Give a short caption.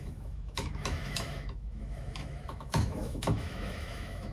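Light clicks and rattles of a three-way light switch and its wires being handled at the wall box.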